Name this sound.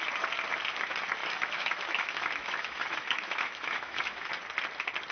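applause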